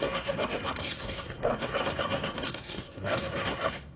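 Thick cornmeal porridge being stirred in a pot: a utensil scrapes and clicks against the pot in quick, repeated strokes. A sharper knock comes about three and a half seconds in.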